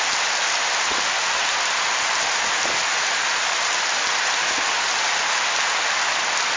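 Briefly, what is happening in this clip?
Torrential rain pouring onto the pavement: a steady, even hiss with no let-up.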